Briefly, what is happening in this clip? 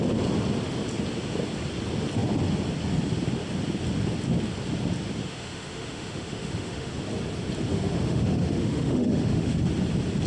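Thunder rolling and rumbling in long waves over steady rain during a thunderstorm.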